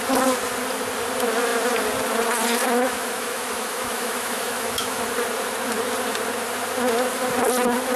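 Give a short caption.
Honey bee swarm buzzing around an open hive box: a steady hum, with single bees flying close by and swelling louder for a moment several times.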